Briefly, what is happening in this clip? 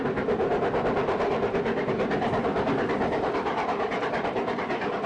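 Two New Zealand Railways steam locomotives, Ka class 942 and Ja class 1271, double-heading a train and working at full power on the climb of the Raurimu Spiral. Their exhaust beats run together in a loud, steady, continuous stream.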